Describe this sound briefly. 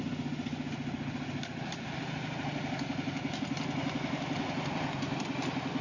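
Miniature railway diesel-outline locomotive's engine running as it hauls its train past.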